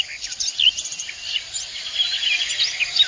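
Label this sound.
birds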